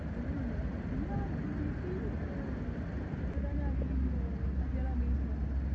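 Steady low rumble of distant road traffic, growing stronger about halfway through, with faint voices in the background.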